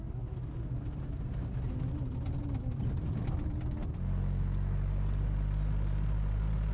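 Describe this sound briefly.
Mahindra jeep engine running as it climbs a rough dirt road, heard from inside the cabin with rattling and knocking.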